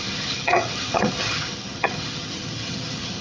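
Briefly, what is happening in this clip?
A wooden spoon stirring chicken pieces frying in a stainless steel pan, over a steady sizzle, with a few single knocks of the spoon against the pan.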